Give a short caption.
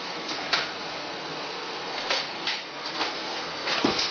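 Scattered small clicks and knocks of objects being handled, over a steady hiss.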